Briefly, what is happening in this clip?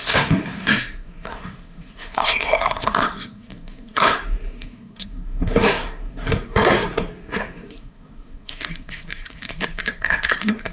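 Intermittent handling noises from salad prep: a plastic dressing cup and packaging crinkling, and metal forks scraping and clinking against a stainless steel bowl as dressing is scraped in and the lettuce is tossed.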